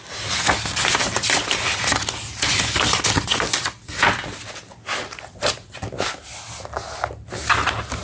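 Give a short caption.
Paper pages of a notebook being handled and flipped by hand.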